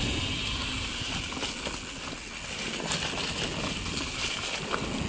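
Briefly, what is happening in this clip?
Riding noise from a Pivot Mach 5.5 mountain bike at speed on flat dirt singletrack: wind rushing over the camera microphone and tyres rolling over dirt and dry leaves.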